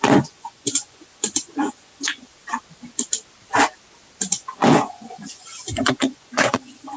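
Irregular clicks and taps of a computer keyboard and mouse, with two louder knocks about half a second and four and a half seconds in.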